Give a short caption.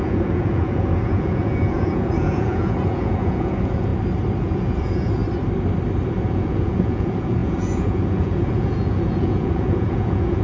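Steady low roar inside the cabin of an Airbus A321neo climbing after takeoff: its Pratt & Whitney geared turbofan engines at climb power and the rush of air past the fuselage, heard from a window seat beside the wing.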